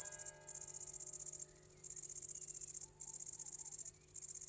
Soundscapes > Nature
orthoptères CloseUp
(Loud) close up of a bunch of orthoptera - crickets, cicadas, grillons... - singing in a hedge, 8PM, june 2025, Bourgogne. A few birds in the background.